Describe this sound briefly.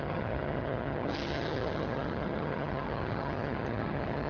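Jet airliner's engines.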